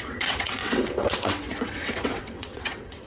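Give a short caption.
Scattered light clicks and knocks of a plastic toy remote control being handled and set down on a cardboard box.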